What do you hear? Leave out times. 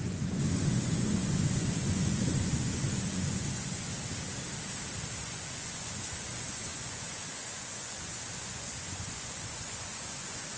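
Heavy rain pouring steadily in a thunderstorm.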